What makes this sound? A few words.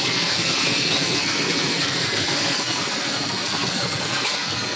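engine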